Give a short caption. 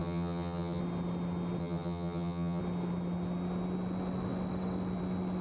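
Electric brushless outrunner motor (3548-09) spinning an APC 14x7 propeller on a foam RC airplane, heard from an onboard camera with heavy wind rush.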